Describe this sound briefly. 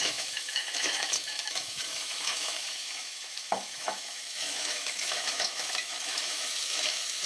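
Clams in their shells sizzling in hot oil in a sauté pan as a silicone spatula stirs them, the shells clicking and scraping against the pan over a steady hiss.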